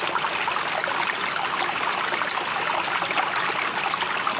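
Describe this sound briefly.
Flowing river water babbling steadily, with a continuous high-pitched cricket trill over it.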